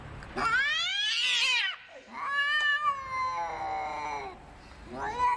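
Two cats yowling at each other in an aggressive standoff: three long caterwauls, each rising and then falling in pitch, the first starting about half a second in.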